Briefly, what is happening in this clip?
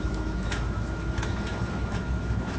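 Cabin sound of a Solaris Urbino 15 city bus on the move.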